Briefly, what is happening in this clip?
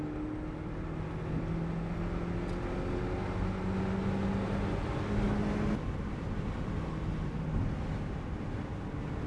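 Turbocharged Mazda Miata's four-cylinder engine heard from inside the cabin while driving.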